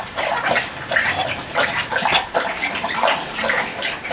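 Light, irregular clicks and taps of a small clear plastic enclosure and its door panel being handled and set down.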